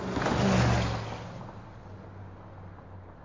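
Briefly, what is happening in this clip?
Muscle car speeding past.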